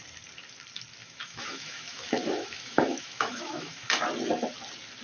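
Small onions and garlic cloves sizzling in hot oil in a metal kadai, stirred with a metal ladle that scrapes and knocks against the pan several times from about one and a half seconds in.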